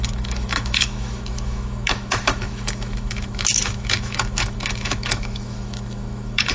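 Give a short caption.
Small screwdriver backing tiny screws out of a laptop's plastic bottom case: scattered light, irregular clicks and ticks of the bit, screws and plastic, over a steady low hum.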